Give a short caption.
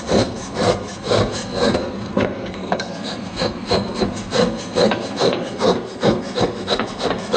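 Steel chisel scraping and chipping slate as an Ogatsu inkstone's well is carved out, in short rasping strokes.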